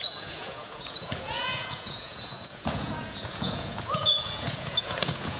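Handball play on an indoor wooden court: the ball bouncing with low thuds, shoes squeaking in short high chirps on the floor, and voices of players and crowd in the hall.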